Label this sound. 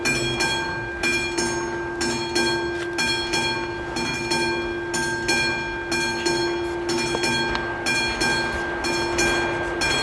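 level crossing bell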